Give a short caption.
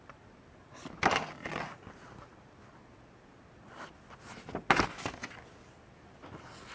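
Paper rustling and crinkling as a folded printed leaflet is handled and unfolded, in three bouts.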